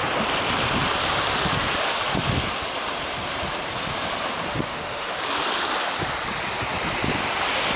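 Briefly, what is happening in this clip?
Small waves breaking and washing up a sandy beach: a steady surf hiss that swells and eases, with wind gusting on the microphone.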